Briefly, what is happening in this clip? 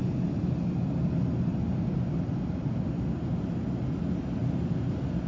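Steady cabin roar inside an Airbus A380-861 in flight: engine noise from its Engine Alliance GP7200 turbofans mixed with airflow over the fuselage, a deep, even rumble that does not change.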